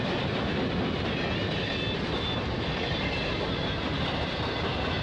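Freight train passing close by. The last of its diesel locomotives goes by at the start, then covered hoppers and boxcars roll past with their steel wheels running over the rails, making a steady, loud rumble.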